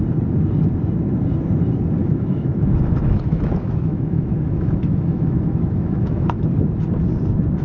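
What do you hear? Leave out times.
Cabin noise of a Boeing 777-200ER with GE90 engines on final approach: a steady low roar of engines and airflow.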